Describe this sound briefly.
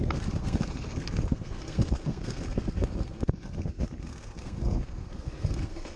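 Mountain bike descending rocky singletrack with wind buffeting the microphone, and irregular knocks and rattles from the bike and its tyres over loose rock.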